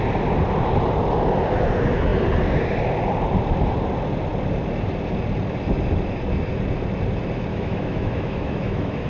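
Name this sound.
jeep engine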